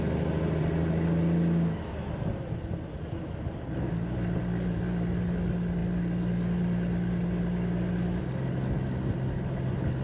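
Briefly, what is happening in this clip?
Diesel engine of a Ford LTL9000 dump truck pulling under load.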